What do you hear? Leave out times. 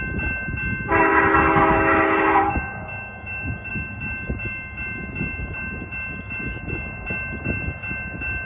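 CN freight train passing a road crossing: steady rumble and clatter of wheels on the rails under the crossing bell's steady ringing.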